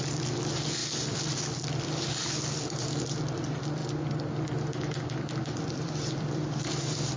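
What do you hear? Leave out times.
A gloved hand rubbing hair dye into long hair, making soft squishing and crackling rustles that swell now and then.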